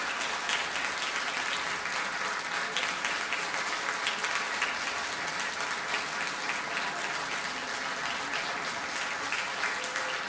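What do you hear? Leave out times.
Concert-hall audience applauding.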